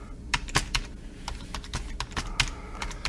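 Typing on a computer keyboard: a quick, irregular run of key clicks as an IP address is entered.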